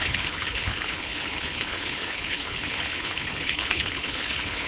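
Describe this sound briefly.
Steady gravelly rolling noise of a dryland dog rig's wheels running over a dirt trail as a two-dog team pulls it, with uneven low rumbling underneath.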